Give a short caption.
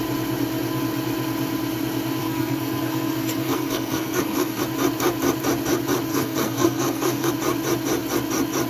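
Milling machine running with an end mill cutting the wall of a bored hole in a metal plate, a light relief cut.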